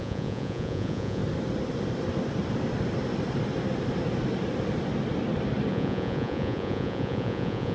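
Touchless car wash's high-pressure water and soap spray hitting the car, heard from inside the cabin as a steady rushing noise with a faint steady hum underneath.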